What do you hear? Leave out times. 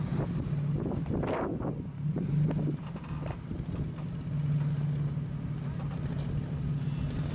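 A vehicle engine running at a steady idle.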